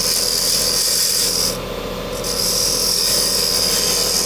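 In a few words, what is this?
wood lathe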